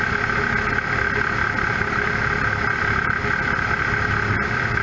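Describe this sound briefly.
Avian Adventurer homebuilt light aircraft's piston engine and propeller running steadily in flight, heard from a camera mounted on the outside of the aircraft beside the engine cowling, with a steady hum and a strong, unchanging pitch.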